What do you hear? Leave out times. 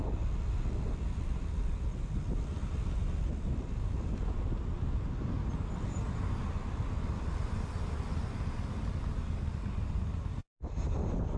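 Wind rushing and buffeting on the microphone while riding, mixed with road and traffic noise.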